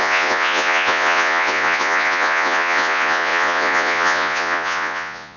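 Audience applauding: loud, dense clapping that fades away near the end.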